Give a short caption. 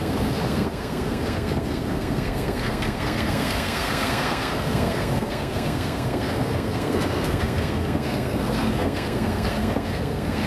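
Emergency response and rescue vessel in a storm, heard from inside the wheelhouse.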